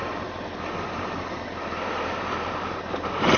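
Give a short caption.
Honda motorcycle engine running under wind noise on the camera microphone, its pitch rising and falling as it is ridden away.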